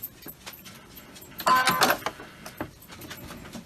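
Sewing machine running in a short burst of about half a second, about two seconds in, as the first stitches go into the quilt pieces. Faint clicks of fabric being handled at the presser foot come before and after it.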